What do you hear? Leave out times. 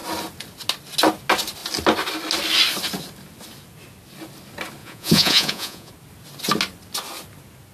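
A cat's claws and paws scratching and scrabbling on a cardboard box as it plays with yarn.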